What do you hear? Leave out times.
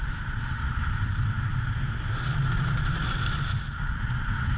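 Snowboard sliding and scraping over packed snow, mixed with wind rushing over the pole camera's microphone: a steady rushing noise with a low rumble that swells and eases several times.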